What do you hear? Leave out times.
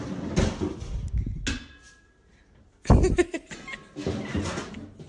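A kitchen drawer under an oven being opened and rummaged through, with metal pots and pans clattering and knocking in several bursts.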